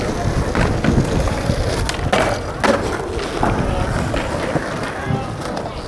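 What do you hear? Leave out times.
Skateboard wheels rolling over a concrete skatepark, with sharp clacks of the board popping and landing.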